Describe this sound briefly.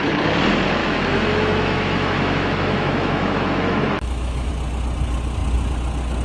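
Diesel engine of a fork-equipped machine running steadily while it carries a stacked lumber pallet.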